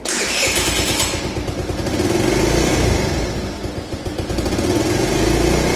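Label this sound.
scooter engine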